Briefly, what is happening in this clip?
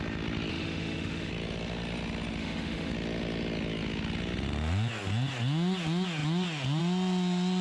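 Two-stroke chainsaw running steadily at high speed.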